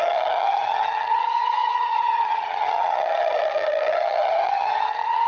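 Civil-defence siren wailing, its pitch rising and falling slowly, about one full rise and fall every four seconds: the Swiss general-alarm tone.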